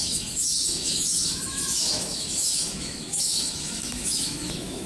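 Birds chirping over and over, short high chirps about every half second, over a steady low background rumble.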